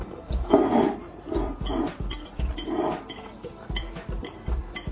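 Wooden chopsticks clicking and scraping against a ceramic plate as the last yakisoba noodles are gathered up: many short, sharp clicks throughout.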